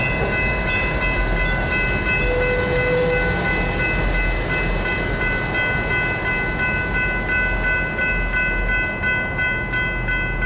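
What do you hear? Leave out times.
Railroad crossing warning bell ringing steadily as a CapMetro MetroRail Stadler GTW diesel railcar rolls through the grade crossing.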